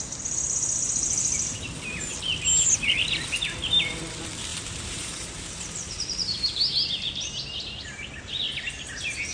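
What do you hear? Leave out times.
Outdoor garden ambience: birds chirping in several short clusters over a steady, high insect drone that stops and starts.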